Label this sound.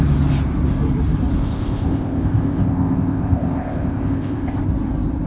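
wiping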